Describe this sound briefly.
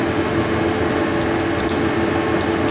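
Sparse, faint metallic clicks of a lock pick raking and setting the pin tumblers of a Federal Lock 8102 padlock held under a tension wrench.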